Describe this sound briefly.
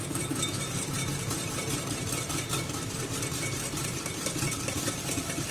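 Metal wire whisk beating against a glass bowl.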